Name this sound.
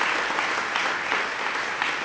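applause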